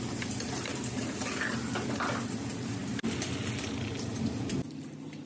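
Basmati rice and chicken masala sizzling in a metal pot while a metal slotted spoon stirs them, with a few scraping strokes. About two and a half seconds in, water is poured over the rice, and the sound drops quieter near the end.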